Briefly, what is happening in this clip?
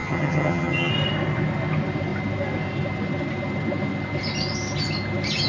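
Steady hum and hiss of an aquarium's running air pump and aeration, with a thin constant high tone.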